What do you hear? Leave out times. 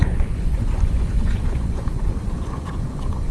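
Wind rumbling on an action camera's microphone at sea, with scattered small water splashes and drips ticking through it.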